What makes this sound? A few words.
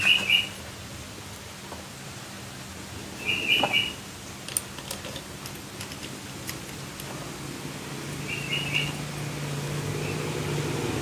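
throttle body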